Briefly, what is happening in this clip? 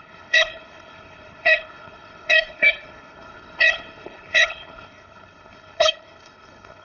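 Ivory-billed woodpecker calling.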